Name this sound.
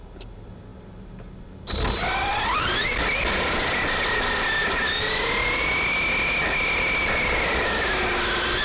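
RC truck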